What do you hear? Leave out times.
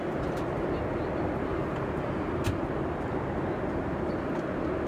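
Steady roar of a Boeing 747-8 airliner cabin, with a few sharp clicks and knocks from a business-class tray table being released and pulled out.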